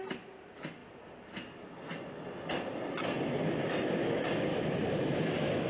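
Diesel railbus passing close by: the end of its horn blast at the very start, then its wheels clicking over the rail joints in evenly spaced pairs, with the running noise of the train growing louder over the first three seconds.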